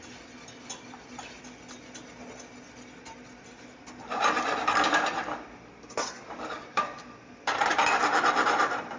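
Wire whisk beating a sauce in a stainless steel saucepan, scraping and rattling against the metal in two brisk spells, about halfway through and near the end, with a few single clinks between. The whisking works cold roux into the hot liquid to thicken it.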